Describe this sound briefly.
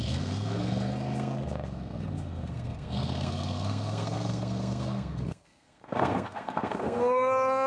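1994 Chevrolet 2500 pickup's engine revving hard as the truck accelerates away.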